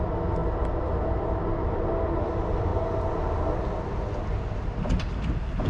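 Approaching Norfolk Southern diesel freight locomotive, heard at a distance as a steady rumble with a few steady tones. About five seconds in, a pickup truck crosses the tracks, adding a short passing-vehicle sweep and a few clicks.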